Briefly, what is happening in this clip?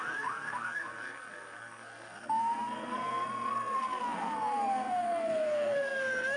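Vehicle siren on rally course cars.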